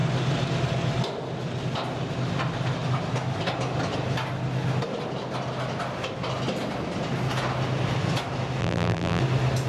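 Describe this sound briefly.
Freight train of rail tank wagons rolling past close by: a steady, loud rumble of wheels on the rails.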